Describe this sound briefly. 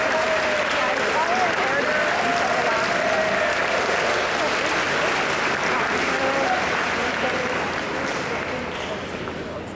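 Audience clapping steadily.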